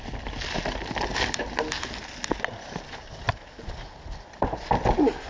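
Mountain bike riding a forest dirt trail: tyre rumble with irregular sharp clicks and knocks as the bike rattles over the ground.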